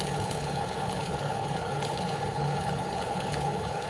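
Dual shield flux-cored arc welding with ESAB 7100 wire, the torch weaving a vertical fill pass: a steady arc sizzle with faint crackles throughout.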